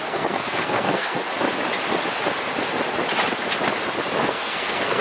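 Sea surf washing over rocks, with wind buffeting the microphone in irregular gusts.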